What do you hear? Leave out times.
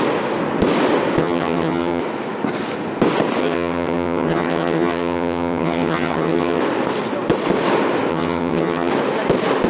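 Fireworks display: a dense, continuous crackle with many sharp bangs of shells bursting overhead.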